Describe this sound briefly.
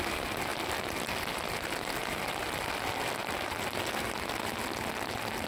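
Steady rain.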